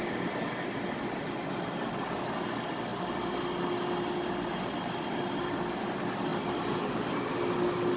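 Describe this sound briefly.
Chemcut 547 XL PCB developer running: its pump motors whir and developer solution sprays inside the process chambers, a steady mechanical whir and hiss.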